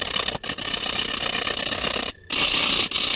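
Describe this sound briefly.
A turning tool cutting into a spinning silver maple bowl blank on a wood lathe, roughing out the bottom of the bowl.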